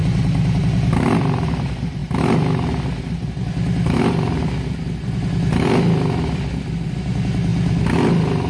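2011 Harley-Davidson Fat Bob's V-twin running through Freedom Performance slip-on mufflers, idling and blipped about five times, each rev rising quickly and dropping back to idle.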